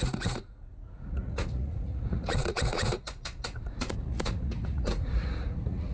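Airsoft guns firing: scattered sharp snaps and clacks, with a quick cluster of several shots about two and a half seconds in.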